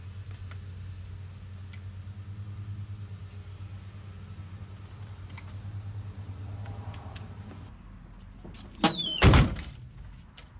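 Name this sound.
engine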